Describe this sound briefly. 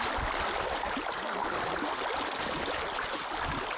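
Fast river current rushing steadily around a wading angler, heard close up, with a few low rumbles on the microphone.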